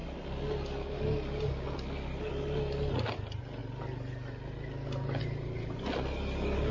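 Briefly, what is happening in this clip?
All-wheel-drive off-road motorcycle's engine running at low, rising and falling revs while riding.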